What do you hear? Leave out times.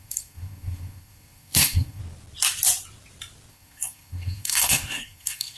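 K'nex plastic rods and connectors clicking and snapping together as they are handled and fitted.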